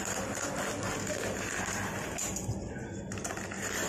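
A scissor blade slitting the packing tape along the seam of a cardboard shipping box: faint scratching with irregular small clicks.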